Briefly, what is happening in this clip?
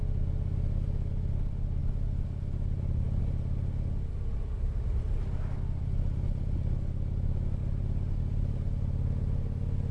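Harley-Davidson V-twin motorcycle engine running at road speed, heard close up along with wind and road noise.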